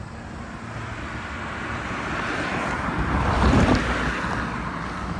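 A minivan driving past close by: its tyre and engine noise swells over a few seconds, peaks about three and a half seconds in with a few heavier thumps, then fades.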